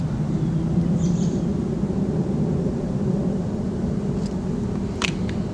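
Motor vehicle engine running with a steady low hum. A short sharp click sounds about five seconds in.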